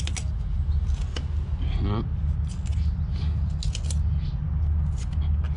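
Old hubcap gasket being peeled off a trailer wheel hub by hand, giving a few short scattered snaps and crackles, over a steady low rumble.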